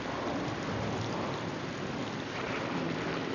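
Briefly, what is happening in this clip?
Heavy rain pouring steadily.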